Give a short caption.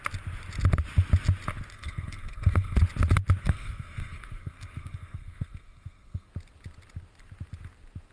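Skis sliding and turning through deep fresh powder snow.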